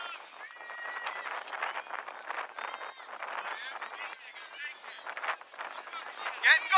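Distant voices of players and spectators calling out across a youth soccer field, several overlapping, with a close man's voice breaking in loudly with a shout near the end.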